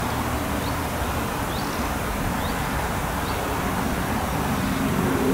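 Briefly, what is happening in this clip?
Open-air background noise.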